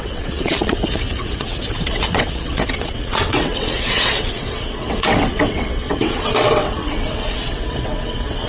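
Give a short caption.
Scattered light clicks and knocks of kitchen utensils and cookware over a steady background hiss.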